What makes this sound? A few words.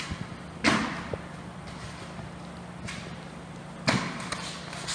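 foam roller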